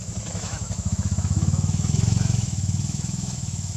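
A small engine running with a fast, even pulse, growing louder to a peak about two seconds in and then easing off, like a motorbike passing by. Under it runs a steady high-pitched insect drone.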